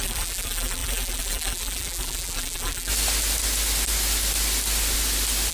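Computer keyboard keystrokes: a few sharp, scattered clicks spread over several seconds, over a steady low hum.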